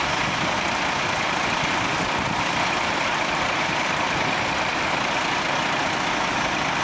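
Fire appliances running steadily at the fireground, a constant even noise with no breaks or changes.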